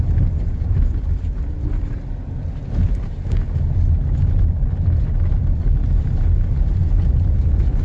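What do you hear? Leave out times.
Steady low rumble of a car driving slowly along a city street, heard from inside the car.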